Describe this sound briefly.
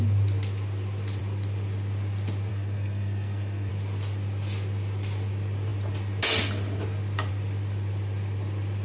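Metal ladle clinking against the side of an aluminium pot of broth now and then while stirring.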